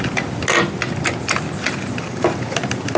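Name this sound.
handling noise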